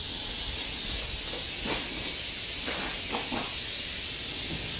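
Aerosol can of spray adhesive hissing in one steady, continuous spray as it coats a foam wing, with a few faint soft knocks about two to three and a half seconds in.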